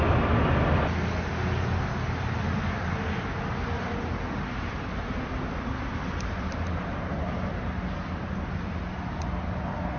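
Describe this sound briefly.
Aircraft engines droning overhead during formation flypasts. First comes the steady hum of light propeller planes.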